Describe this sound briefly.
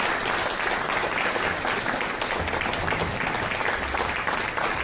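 Audience applauding, starting all at once and holding steady.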